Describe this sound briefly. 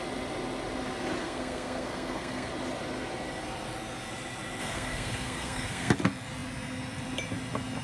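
Steady mechanical hum and hiss from a running IEC fusor rig, with a faint steady whine.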